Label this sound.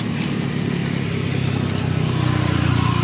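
engine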